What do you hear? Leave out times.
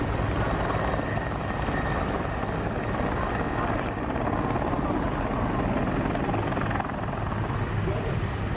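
Military helicopter close by, its rotor and turbine running loud and steady.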